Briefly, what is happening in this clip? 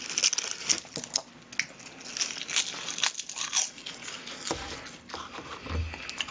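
A person chewing food close to the microphone, with many short, irregular crunching clicks and mouth sounds.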